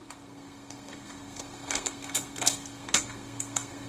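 Irregular small metallic clicks and taps from a small screwdriver and the metal parts of a Kodak Retina IIC camera being handled, a few sharper ones about two to three seconds in, over a faint steady hum.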